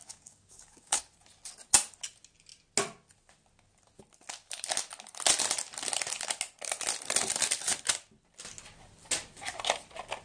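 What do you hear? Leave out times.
Clear plastic shrink-wrap film being slit with a utility knife and peeled off a plastic socket housing.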